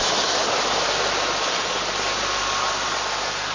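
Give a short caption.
Steady rush of wind and water noise from an Atlantic 85 inshore lifeboat running at speed, with spray along the hull and wind buffeting the microphone.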